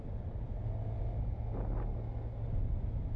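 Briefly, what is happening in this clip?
2012 Suzuki GSX-R750's inline-four engine running steadily at cruising speed through its stock exhaust, with wind noise on the microphone.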